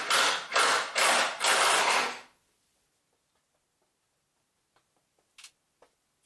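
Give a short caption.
Tool work on a car's stripped front-end metal.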